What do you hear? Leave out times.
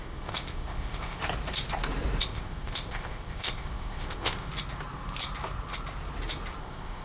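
Scissors snipping repeatedly through a clump of sphagnum moss, cutting it into small pieces.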